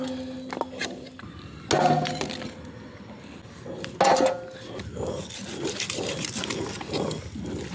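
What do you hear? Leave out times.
A cleaver chopping mutton bones on a wooden chopping block: irregular sharp chops.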